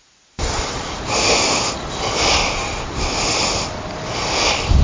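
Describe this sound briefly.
A driver striking a golf ball off the tee.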